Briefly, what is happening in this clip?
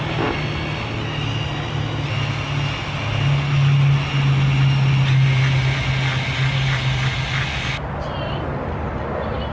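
Cordless drill running with a foam polishing pad, buffing polish onto a plastic headlight lens.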